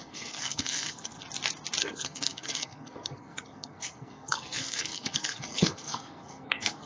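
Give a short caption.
A clear plastic bag crinkling in several bursts as grapes are picked out of it, with close-up biting and chewing of grapes.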